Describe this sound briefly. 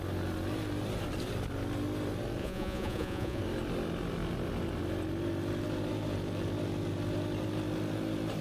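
Aveta Ranger Max cub-cross motorcycle engine running under way, its pitch rising and falling as the throttle is worked.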